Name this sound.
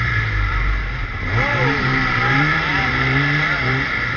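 snowmobile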